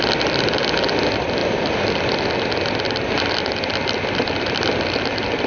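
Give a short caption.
Buell 1125R motorcycle's V-twin engine running at a steady cruise, its note drifting a little up and down, under a steady rush of wind and road noise picked up by a camera on the moving bike.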